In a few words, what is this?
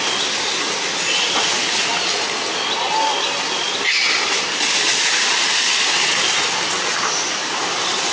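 forest ambience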